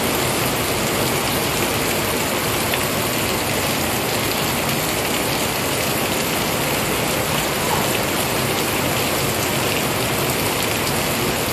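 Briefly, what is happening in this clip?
Heavy rain pouring steadily onto leafy trees and puddled ground, an even hiss that does not let up.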